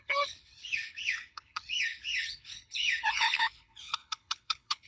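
Rose-ringed parakeets calling: a rapid run of repeated chirps that stops about half a second in, then scratchy squawks and chirps, the begging calls of a parakeet chick being tended beak to beak by an adult. Several sharp clicks come near the end.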